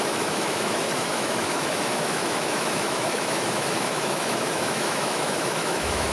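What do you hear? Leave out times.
Steady rushing of flowing water.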